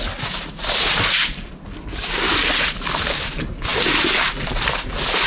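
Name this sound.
hand washing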